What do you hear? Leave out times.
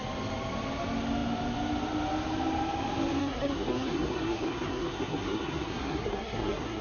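Fukuoka City Subway electric train pulling out of the station: its traction motors hold a steady whine.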